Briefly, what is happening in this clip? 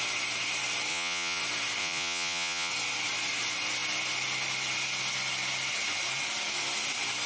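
Homemade band sawmill running and ripping coconut-wood timber: a steady hissing whine of the blade cutting.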